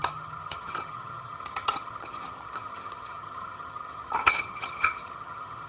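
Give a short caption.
Light, irregular clicks and taps as dried wontons and fingertips knock against a ceramic plate.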